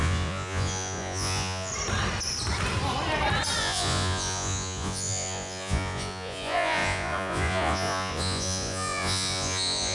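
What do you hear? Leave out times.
A basketball bouncing on an indoor court over and over, with short high squeaks and indistinct voices echoing in a large hall.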